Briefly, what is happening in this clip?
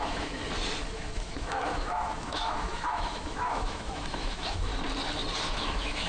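Paracord rustling and sliding as it is threaded over and under through a flat woven knot.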